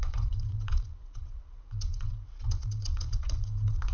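Computer keyboard being typed on: irregular runs of key clicks with short pauses between, over a low rumble.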